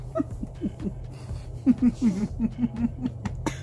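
Stifled laughter through a closed mouth: a run of short, low hums that dip in pitch, three or four a second and densest about two seconds in, with a single sharp click near the end.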